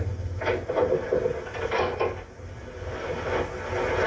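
A few short knocks and light clatters, like wood and crockery being handled, over a steady low hum.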